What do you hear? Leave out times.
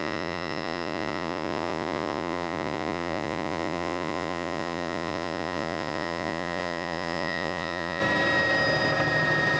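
Helicopter heard from inside its cabin in flight.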